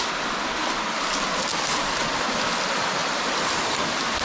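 Steady rush of a stream, with a few sharp snaps of twigs and sticks underfoot, about two seconds in and twice close together near the end.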